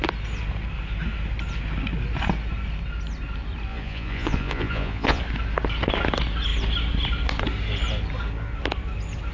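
Outdoor ambience with birds chirping faintly and repeatedly, broken by a handful of scattered sharp taps, the loudest about five seconds in.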